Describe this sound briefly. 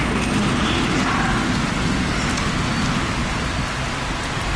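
Freight train rolling past and receding: a steady rush of wagon wheels on the rails that slowly fades away.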